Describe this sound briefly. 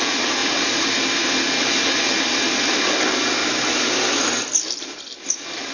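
Drill press running steadily while its bit bores a series of holes into a wooden block.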